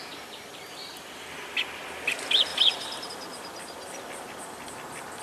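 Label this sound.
birds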